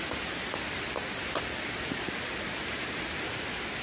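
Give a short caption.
A rock striking a tent stake to drive it into stony ground.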